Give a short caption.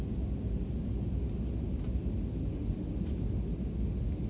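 Jet airliner cabin noise on final approach, heard from a window seat: a steady low rumble of the engines and the airflow over the airframe.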